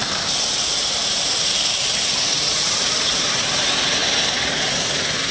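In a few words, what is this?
aircraft engine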